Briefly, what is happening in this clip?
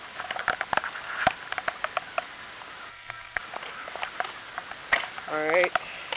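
Camera microphone rubbing and knocking against a hoodie's fabric and drawstrings: irregular scrapes, crackles and clicks over a steady hiss.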